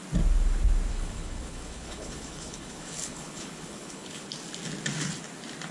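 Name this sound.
fish head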